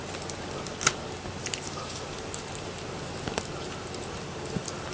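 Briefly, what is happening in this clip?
Cat teaser toy flicked across the floor and a fleece blanket, making about ten faint, light taps and ticks at irregular intervals.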